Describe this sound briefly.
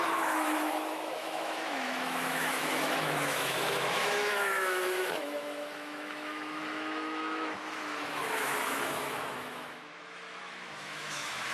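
Several high-performance sports cars driving past one after another. Each engine revs up and drops back in pitch through gear changes, and the sound swells and fades as each car comes and goes.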